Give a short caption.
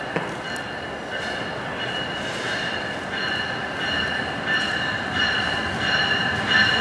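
Locomotive-hauled commuter train with bilevel coaches pulling in along the station platform, its wheels squealing steadily over a running rumble, with regular clicks of the wheels over rail joints.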